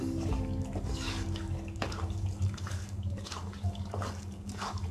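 Wooden spatula stirring thick paneer masala gravy in a kadai, working in the butter just added. It makes a series of wet stirring strokes, roughly one a second.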